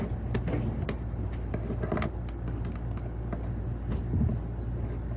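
Plastic toy figurines being handled and set on a tabletop: a few soft knocks and clicks, the loudest about half a second and two seconds in, over a steady low hum.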